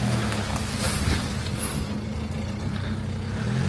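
Ford Ranger pickup's engine running steadily at low revs as the truck crawls slowly along a muddy, snowy track.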